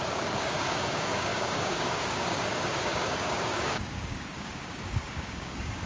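Small mountain stream cascading over rocks, a steady rush of water. About three and a half seconds in it cuts abruptly to a quieter trickle with a few brief low thumps.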